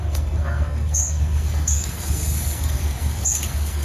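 Outdoor ambience: a steady low rumble with four faint, short, high-pitched chirps spread through it.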